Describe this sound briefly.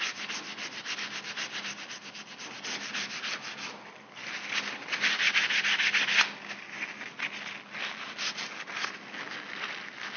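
A cloth shop rag rubbed briskly back and forth over the greasy metal of a Wilton bullet bench vise, wiping off old grease.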